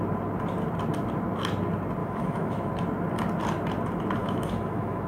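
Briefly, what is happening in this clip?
Plastic 2x2 Rubik's cube being turned by hand: quick, irregular clicks and clacks as its layers snap round. A steady background hiss and hum runs underneath.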